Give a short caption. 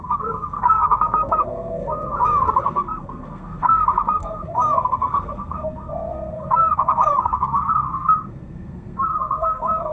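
Zebra doves (perkutut) cooing.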